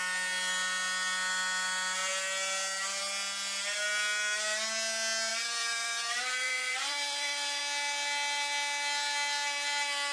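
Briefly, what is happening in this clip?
Einhell Varrito cordless oscillating multi-tool running with nothing cut.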